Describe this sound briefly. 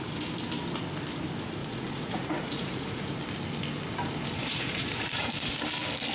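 Fish steaks shallow-frying in hot oil in a pan: a steady sizzle with crackling. A metal ladle scrapes and taps against the pan as the pieces are lifted out.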